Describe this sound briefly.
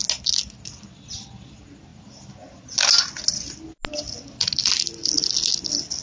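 Crisp fried wheat-flour triangle chips rustling and clattering against one another and the steel bowl as a hand tosses them, in short irregular bursts with a few sharp clicks.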